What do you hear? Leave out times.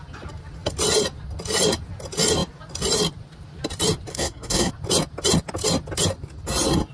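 Kukri blade, forged from an old file, stroked back and forth across a sharpening stone.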